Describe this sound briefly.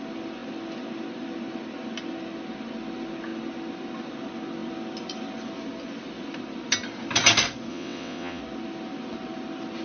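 A steady low electrical hum runs throughout.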